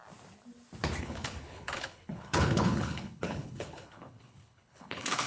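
A chair scraped and bumped on the stage floor as a person sits down on it: a few rough scrapes and knocks, the loudest about two and a half seconds in, with another bump near the end.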